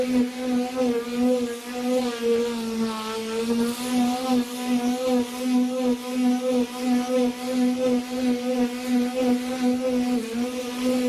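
Electric palm sander running steadily with a buzzing motor hum, its sanding pad hissing against the wood. The level swells and fades about twice a second, and the pitch sags briefly about two and a half seconds in.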